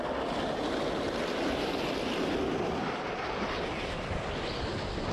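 Rushing wind noise on the handheld camera's microphone, mixed with a sled scraping and sliding fast over icy, hard-packed snow down a hill; a steady loud rush that cuts off suddenly near the end.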